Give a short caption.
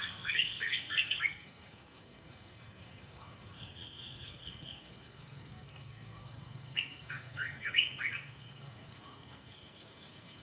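Steady high-pitched insect chorus.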